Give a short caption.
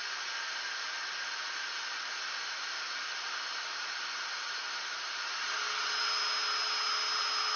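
CPAP blower fan used as a 3D printer part-cooling fan, under PWM speed control.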